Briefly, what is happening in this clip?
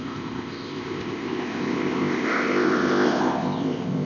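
Road traffic: a steady rumble from vehicles.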